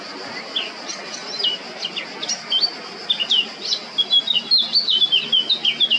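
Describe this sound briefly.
Male Eurasian blackcap singing.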